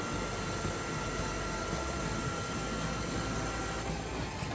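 Mi-26 heavy-lift helicopter's twin turboshaft engines and rotor running, heard loud from the open cargo hold: a dense steady noise with a thin high whine that stops about four seconds in.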